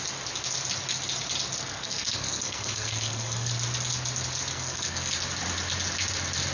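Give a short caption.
Steady rain falling on wet pavement and a canopy roof, with scattered sharp drop ticks.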